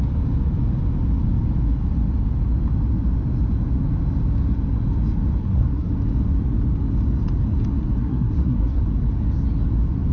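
Steady low rumble of a Boeing 737 airliner's cabin in flight: jet engine and airflow noise heard from a window seat, with a faint steady hum on top.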